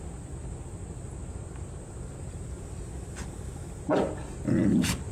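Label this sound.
dog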